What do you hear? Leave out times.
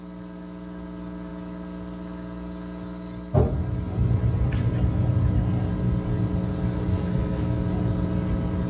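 Steady electrical hum on the meeting's microphone feed.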